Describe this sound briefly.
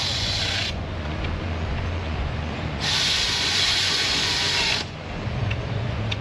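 Power ratchet spinning bolts in, in repeated bursts: a few short ones.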